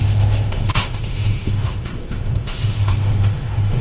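Felt-tip permanent marker scribbling over paper: a few short, faint scratchy strokes over a low steady hum.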